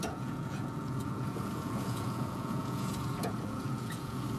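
Steady low rushing noise with a faint steady whine, and a few light clicks of a metal spatula against the grill grates as the hams are lifted.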